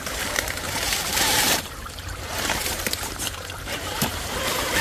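RC rock crawler driving into shallow creek water beside a log, its tires churning and splashing, with a louder splash near the end.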